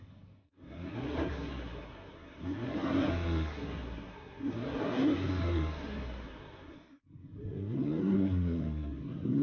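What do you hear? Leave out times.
2023 Ford F-150 Tremor's 3.5-litre twin-turbo V6 through a Flowmaster FlowFX cat-back exhaust.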